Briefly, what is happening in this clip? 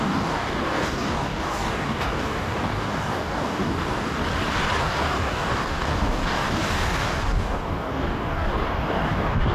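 Wind rushing over a body-worn action camera's microphone during a downhill ski run, mixed with the steady hiss of skis sliding on packed snow and a few small clicks.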